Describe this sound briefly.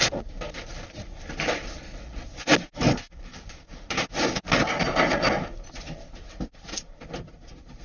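Hands working high-temperature insulation into place around the heat exchanger: irregular rubbing, scraping and rustling with a few sharp knocks.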